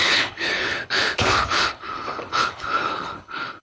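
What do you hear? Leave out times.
A man breathing hard in ragged, uneven gasps and sighs.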